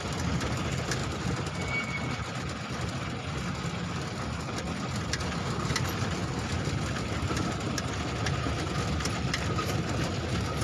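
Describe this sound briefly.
A vehicle on the move, its engine running steadily with road noise, heard from inside the cabin.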